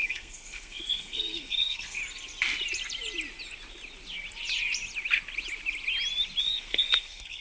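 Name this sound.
birds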